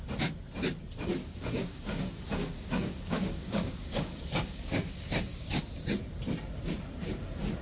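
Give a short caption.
Two steam locomotives double-heading a train, led by 2-6-0 Mogul no. 9351, working hard as they pull away.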